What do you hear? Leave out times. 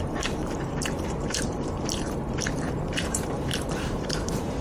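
A person chewing food close to the microphone.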